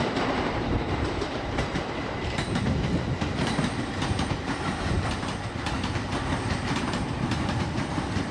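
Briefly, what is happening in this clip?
An electric commuter train running past on the tracks: a steady rumble, with the wheels clattering over the track in many quick clicks.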